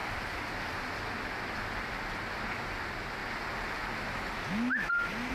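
Heavy rain falling steadily as an even hiss. About four and a half seconds in, a brief, louder pitched sound rises and falls twice, with a sharp click between.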